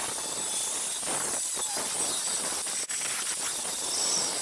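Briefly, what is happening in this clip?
Angle grinder grinding a welded metal part, the disc squealing against the metal.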